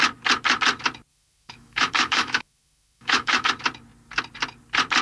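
Typewriter keys striking in quick runs of several strokes, with short pauses between the runs.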